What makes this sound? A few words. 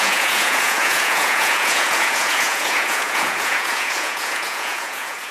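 applause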